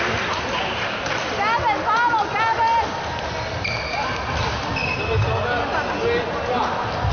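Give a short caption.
Badminton hall during doubles play: scattered sharp racket-on-shuttlecock hits and footfalls from several courts, with players' calls and spectators' chatter, all echoing in a large indoor hall.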